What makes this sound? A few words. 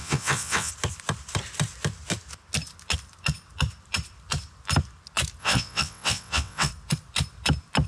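batoning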